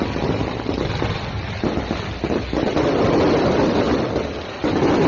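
Fireworks going off: a dense, unbroken run of pops, crackles and bangs from aerial shells bursting overhead, getting louder about two and a half seconds in and again about four and a half seconds in.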